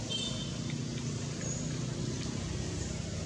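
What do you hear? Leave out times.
A motor vehicle engine running steadily as a low rumble.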